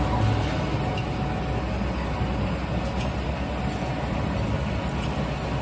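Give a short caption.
SGL-103 automatic screen printing machine for glass alcohol bottles running.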